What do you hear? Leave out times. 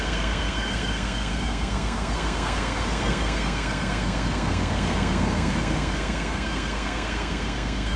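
Road traffic.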